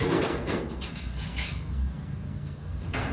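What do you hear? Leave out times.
Knocks and clatter of a kitchen oven being set up, its door and metal parts banging shut and rattling.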